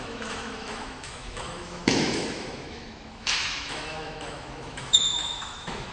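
Table tennis ball being hit back and forth in a rally: sharp clicks off the paddles and the table, about four hits at uneven intervals, each with a short echo.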